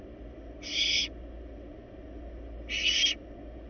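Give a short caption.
Barn owl nestling calling.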